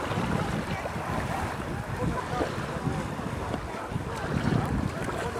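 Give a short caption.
Wind buffeting the microphone in uneven gusts during a dust storm, over small waves washing onto a sandy beach.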